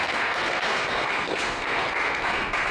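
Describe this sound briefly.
Audience applauding, many hands clapping at once.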